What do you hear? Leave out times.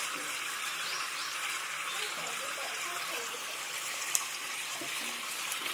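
Running water trickling steadily, with a couple of faint sharp clicks.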